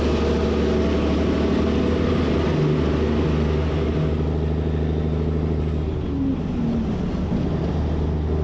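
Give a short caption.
Diesel engine of a Peterbilt 362 cabover semi truck running steadily under load at highway speed.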